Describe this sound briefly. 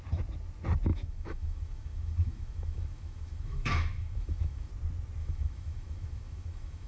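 Kitchen handling sounds: scattered knocks and clinks as things are taken from the fridge and set down.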